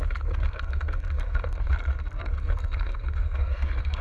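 Wind buffeting the microphone of a camera riding on a dog-drawn racing cart, with the cart's rolling and rattling noise over rough ground: a loud, steady rumble with scattered clicks.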